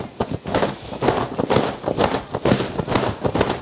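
Satin fabric of a double-layer bonnet being shaken and flapped by hand, giving sharp snaps and rustles about three or four times a second.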